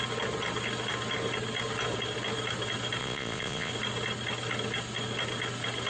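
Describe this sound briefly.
Logan 922 lathe driving a Woodruff keyseat cutter as it plunges into a shaft to take the keyseat about 70 thousandths deeper: a steady motor hum with rapid, even ticking from the cut.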